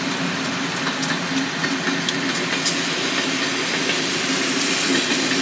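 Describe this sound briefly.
Union Pacific diesel locomotives and their train rolling by on the rails: a steady low rumble with a few faint clicks.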